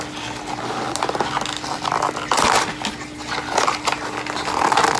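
Cardboard and plastic toy packaging being handled and pried open, rustling and crinkling with scattered small clicks and one louder crackle about two and a half seconds in.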